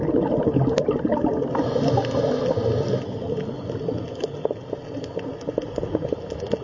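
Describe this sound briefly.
Underwater ambience as picked up by a diving camera.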